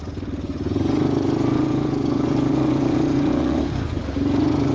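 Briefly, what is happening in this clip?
Off-road dirt bike engine running under load, heard from on the bike.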